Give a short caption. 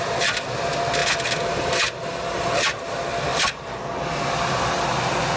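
Homemade apple grinder built from a repurposed commercial vacuum-fan blower, running with a steady whine while its blades smash hand-fed apples into cider mash.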